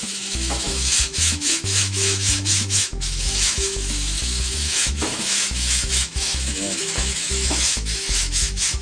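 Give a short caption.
Stovetop pressure cooker hissing steam from its valve in uneven pulses, the sign that it is up to pressure, with low tones shifting underneath.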